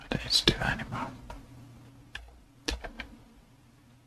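Computer keyboard keys clicking, a few separate presses near the start and a short cluster about three seconds in. A brief whispered mutter comes in the first second.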